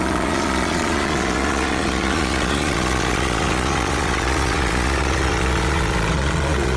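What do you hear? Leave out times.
Diesel tractor engines running at steady, unchanging revs with a constant low drone, pulling against each other on a taut tow rope in a tractor tug of war.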